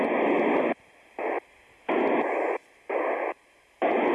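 FM radio receiver hiss switching on and off in bursts as the squelch opens and closes on a weak, noisy signal. It is on for about a second, then comes in three short bursts with quiet gaps, then is steady again near the end.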